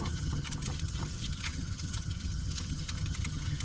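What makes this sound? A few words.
gas grill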